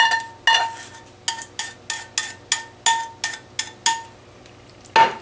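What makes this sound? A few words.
frying pan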